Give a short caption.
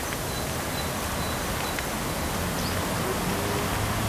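Outdoor ambience: a steady hiss of background noise with scattered short, high bird chirps and a few faint clicks.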